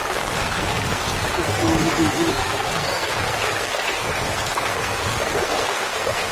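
Shallow river water rushing steadily over a riffle, an even hiss of moving water. A brief faint voice comes in about one and a half seconds in.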